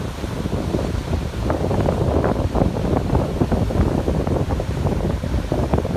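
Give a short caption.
Ocean surf breaking and washing up over sand and rocks, with wind buffeting the microphone.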